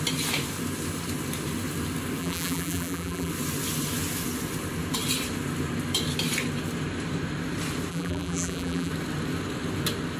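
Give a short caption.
Frog meat and chives stir-frying in oyster sauce in a pan: a steady sizzle.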